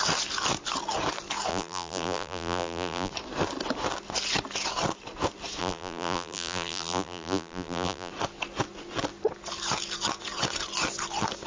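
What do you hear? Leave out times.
Close-up crunching of white frost ice being chewed: a continuous run of sharp, crisp cracks as mouthfuls of hard frozen ice break between the teeth. A faint steady hum sits underneath.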